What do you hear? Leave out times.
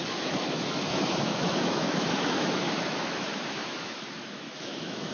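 Small waves breaking and washing up a sandy beach.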